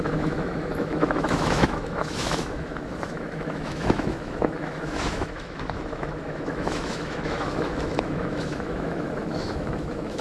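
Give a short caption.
Rigid fat bike riding down a rocky dirt trail: the fat tyres rolling over dirt and rock, with frequent sharp knocks and rattles as the unsuspended bike hits rocks.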